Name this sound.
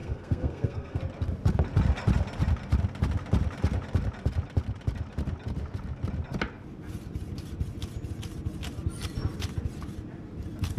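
knife chopping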